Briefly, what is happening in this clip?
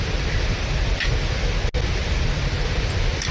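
Small objects being handled at a folding camp table: a few faint ticks.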